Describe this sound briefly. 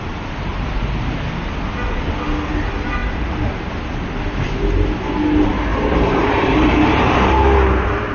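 Street traffic: a steady rumble of cars on the road.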